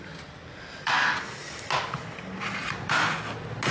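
Sharp plastic clicks and knocks from a Hema HX-1 GPS navigator's housing as its pieces are pulled apart and handled: about four, the ones near one second and three seconds in the loudest.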